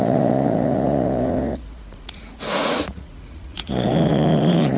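Tabby kitten purring in two long, steady stretches, with a break about two seconds in that holds one short breathy puff.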